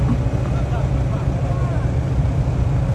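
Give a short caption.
Armoured vehicle's engine running steadily, a low pulsing drone.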